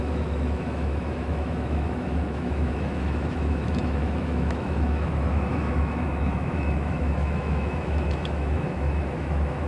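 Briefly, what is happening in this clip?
A set of Southern Pacific diesel-electric freight locomotives running in a seven-unit helper set passes close by with a loud, heavy engine rumble and occasional knocks from the wheels on the rails.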